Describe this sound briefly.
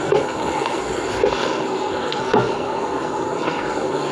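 Wooden spatula knocking and scraping against a wok while chicken pieces are turned, about eleven sharp knocks at uneven intervals over a faint steady hiss.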